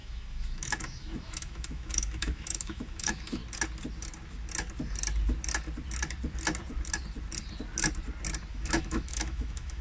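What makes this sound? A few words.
car parts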